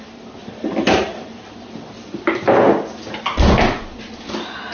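Household clatter: three short knocks and scrapes, the loudest a thump about three and a half seconds in.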